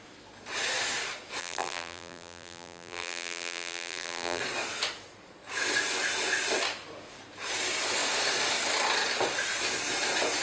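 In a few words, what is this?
scraping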